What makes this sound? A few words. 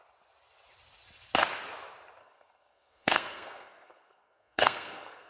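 pistol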